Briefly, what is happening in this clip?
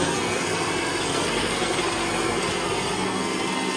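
Backhoe loader's diesel engine running steadily as it digs soil, its note shifting a little as the digging arm works.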